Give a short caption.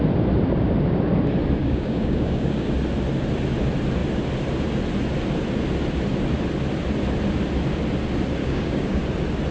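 River water rushing steadily, an even, unbroken noise strongest in the low and middle range.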